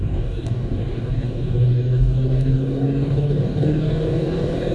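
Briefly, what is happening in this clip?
Inside the cabin of a moving 2014 Ford Mustang, the Getrag MT82 six-speed manual transmission gives a massive whine over the steady hum of the drivetrain.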